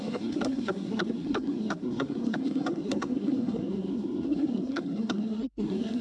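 Motorboat engine running steadily under way, with wind buffeting the microphone and frequent sharp knocks as the hull hits the chop. The sound cuts out completely for a moment about five and a half seconds in.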